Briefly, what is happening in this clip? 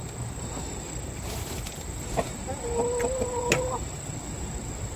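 Hens clucking while pecking at frozen feed in a metal bowl, with scattered sharp taps.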